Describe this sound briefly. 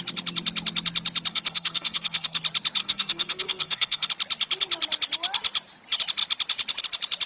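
Tengkek buto (Javan kingfisher) calling in a fast, continuous rattle, played as a bird-training masteran recording.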